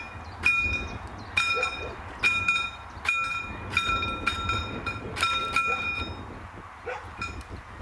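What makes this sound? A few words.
crossing bell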